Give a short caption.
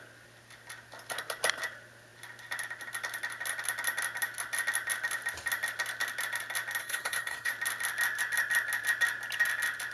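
Rabbit drinking from the metal sipper tube of a cage water bottle: fast, steady clicking and rattling at the spout as it licks.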